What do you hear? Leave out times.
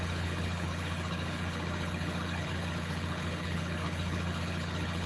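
Cat 345B L excavator's diesel engine running with the engine hood open.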